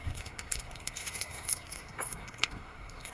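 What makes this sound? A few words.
keys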